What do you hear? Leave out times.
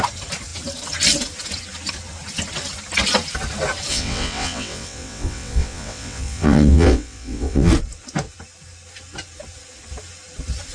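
Kitchen tap water running onto a wooden chopping board in a stainless steel sink while it is washed, with repeated knocks and thuds as the board bumps against the sink and tap.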